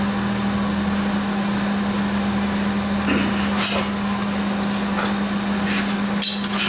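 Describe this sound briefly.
Steel knocks and clanks as the hinged leaf of a homemade angle-iron sheet metal brake is forced through its swing on new welded pipe hinges that are still very tight.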